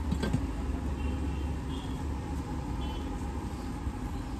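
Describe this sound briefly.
Steady low rumble of street traffic.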